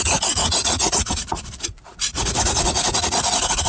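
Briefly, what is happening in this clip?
Metal clicks and rattles as a knife-sharpening angle guide and its steel rods are handled.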